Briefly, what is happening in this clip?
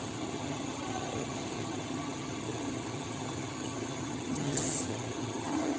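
Steady rush and hum of a high gas-burner flame under a frying pan.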